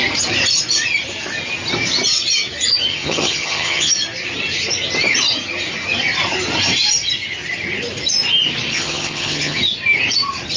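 Many caged songbirds chirping and twittering in short, high calls, overlapping with one another, with scattered sharp clicks and knocks among them.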